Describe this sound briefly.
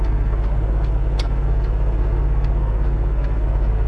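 Semi truck's diesel engine idling steadily, heard inside the cab.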